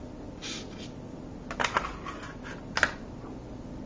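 Cylindrical lithium-ion cells being pushed into the plastic slots of a four-bay LiitoKala battery charger: a few sharp clicks, the loudest about two and three seconds in, with a short soft rustle just before the first second.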